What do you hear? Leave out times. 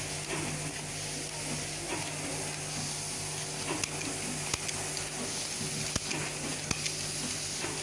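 Automatic cable tie gun at work on a wire harness: a run of sharp, irregular clicks as ties are fed, tensioned and cut off, over a steady hiss and hum.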